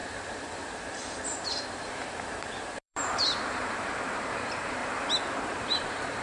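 Eurasian tree sparrows giving a few short, high chirps, spaced a second or two apart, over a faint steady background hiss. The sound drops out for a moment about two and a half seconds in.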